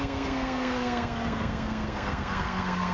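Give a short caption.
Kawasaki ZX-10R's inline-four engine heard from on board at track speed. The engine note climbs under acceleration and drops through gear changes and braking several times, over steady wind rush.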